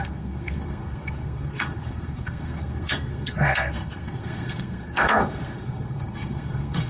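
Scattered metal clicks and taps of a hand tool prying at a filter O-ring stuck up in an automatic transmission, with a short scrape about three and a half seconds in and a louder clack about five seconds in.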